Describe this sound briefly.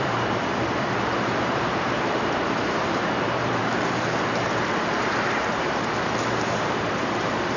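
A 1,000-foot Great Lakes bulk freighter passing close by, its steady low engine drone under the rush of water from the bow wake along the hull.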